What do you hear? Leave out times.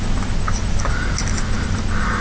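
Artificial craft flower petals being rubbed and pulled apart by fingers: a soft scratchy rustle repeated several times, with a few small clicks.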